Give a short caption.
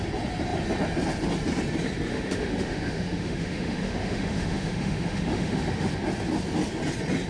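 Freight cars of a long freight train rolling past close by, a steady running noise of steel wheels on the rails.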